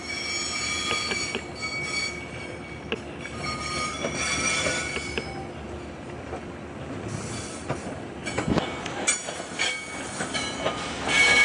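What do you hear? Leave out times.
Metro-North passenger train rolling past, its wheels squealing in high tones that come and go over and over, with a few knocks from the wheels over the track.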